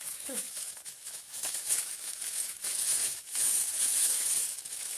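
White wrapping paper crinkling and rustling as it is pulled open by hand around a small gift, growing louder in the second half.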